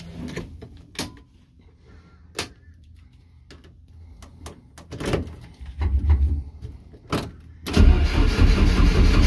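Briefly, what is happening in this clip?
1986 Porsche 944 Turbo's turbocharged four-cylinder engine being cold-started. A series of clicks and knocks comes first.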